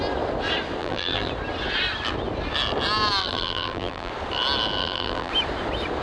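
Blue-footed boobies calling during a courtship display: a run of short whistles and honks, one longer falling call about midway, over a steady hiss of wind.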